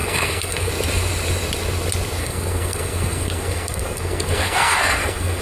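Wood campfire burning in a stone fire ring, crackling with scattered sharp pops over a steady low rumble, with a brief rush of noise about five seconds in.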